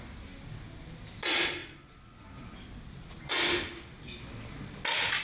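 Three 10 m match air rifle shots from different firing points, roughly two seconds apart. Each is a sharp pop with a short echo in the hall.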